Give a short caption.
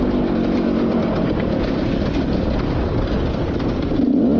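Hard enduro dirt bike engine heard from on the bike, revving up and down in quick throttle bursts with a few short drops.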